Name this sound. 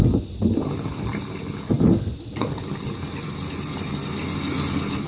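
water pipe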